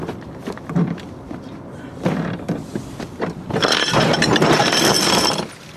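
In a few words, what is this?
anchor chain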